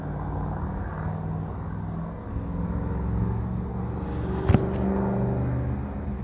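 A motor running with a low, steady rumble and a hum that shifts in pitch, and one sharp click about four and a half seconds in.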